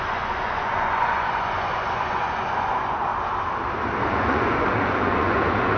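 Jet airliner engine noise: a steady, even rush that grows slightly louder and fuller in the low end about four seconds in.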